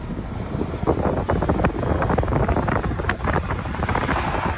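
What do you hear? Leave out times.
Wind buffeting the phone's microphone over city street noise, with a steady low rumble and many short clatters throughout.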